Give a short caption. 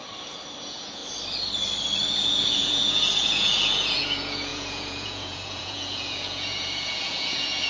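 A TER regional train passing at speed.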